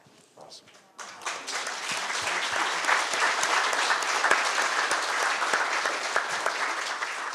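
Audience applause. It breaks out about a second in after a brief hush with a few scattered claps, then goes on as dense, steady clapping.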